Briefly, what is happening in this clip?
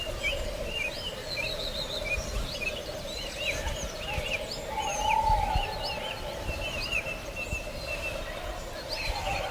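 Forest ambience of many small birds chirping and singing continuously over a steady low drone.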